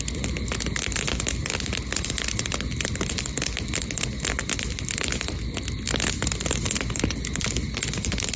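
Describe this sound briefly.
Log campfire crackling loudly, with a dense, irregular stream of sharp pops and snaps.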